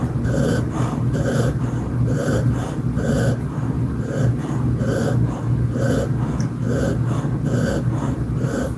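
Jindo-mix dog breathing softly in its sleep, a calm, even rhythm of breaths a little under two a second, over a steady low hum.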